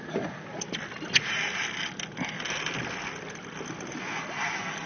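Spinning fishing reel being cranked under load from a hooked tarpon, with scraping handling noise and a few sharp clicks, over a faint hiss of wind and sea.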